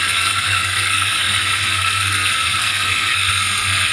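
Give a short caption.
Steady rush of airflow and jet engine noise under a large airliner on final approach with its landing gear down.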